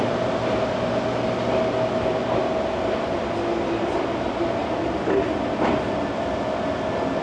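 Ohmi Railway electric train running, heard from inside the car: a steady whine with the rumble of the car, and two sharp clacks from the wheels over the rail about five and a half seconds in.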